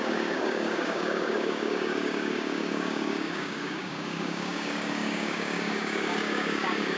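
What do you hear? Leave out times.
An engine running steadily.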